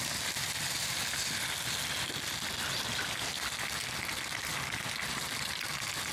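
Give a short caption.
Bacon and eggs sizzling in a frying pan over a wood fire: a steady hiss with frequent small pops and crackles.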